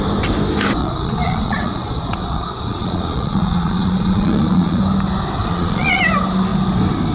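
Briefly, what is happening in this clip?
Night insects trill steadily in a pulsing, high chorus.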